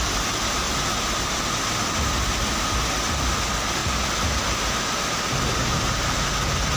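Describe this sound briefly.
Muddy floodwater from a flash flood rushing through a village: a loud, steady rush with an uneven low rumble underneath.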